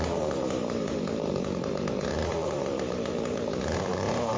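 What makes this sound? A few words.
chainsaw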